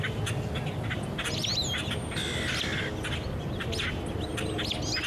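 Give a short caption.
Small birds chirping over and over in short, high calls, several overlapping, over a steady low hum.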